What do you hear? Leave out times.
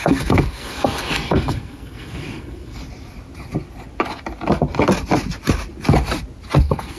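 Irregular taps, scratches and knocks of a cat pawing into the holes of an empty cardboard tissue box and bumping the box about, with short flurries and pauses between them.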